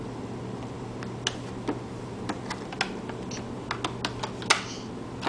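Pen of a Fisher-Price Little People doodle board tapping and scraping on its plastic drawing screen. It makes a run of irregular sharp clicks that begins about a second in and comes thickest near the end.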